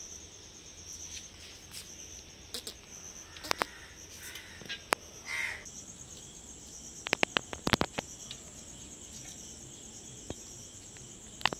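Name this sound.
insects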